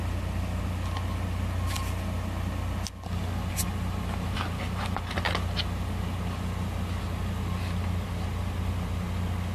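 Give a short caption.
A steady low hum.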